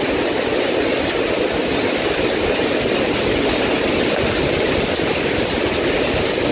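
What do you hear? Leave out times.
Steady rushing of strong typhoon wind and rain, with the wind buffeting the microphone in an unsteady low rumble.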